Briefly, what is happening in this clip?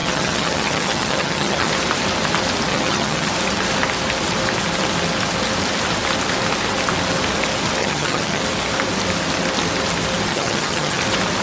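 Recorded steady rain: a dense, even hiss with many small drop ticks scattered through it, and a steady tone held underneath.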